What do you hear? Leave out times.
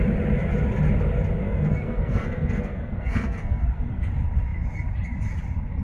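Electric locomotive hauling a freight train of covered wagons, approaching and passing.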